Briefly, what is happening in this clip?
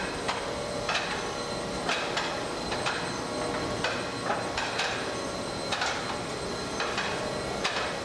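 Infrared telescope observatory dome rotating on its track.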